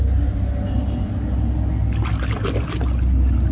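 Water splashing and sloshing as a hand swishes a toy around in a basin of muddy water, starting about halfway through. A steady low rumble underlies it.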